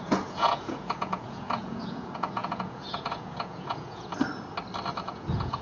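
Honda CB400N front brake caliper being reassembled by hand: a run of light, irregular metallic clicks and taps as the caliper parts and pads are handled and fitted together.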